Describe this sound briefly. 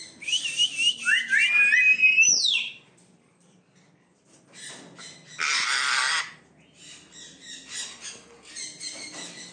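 Parrots calling.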